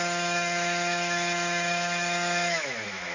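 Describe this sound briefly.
A Boomerang 40 model aircraft's single-cylinder glow engine and propeller run steadily at high revs during preflight engine checks.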